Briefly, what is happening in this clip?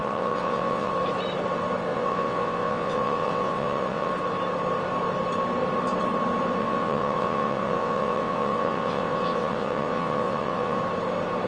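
Car ferry's machinery droning steadily, with a constant high whine over the low hum and a few faint ticks.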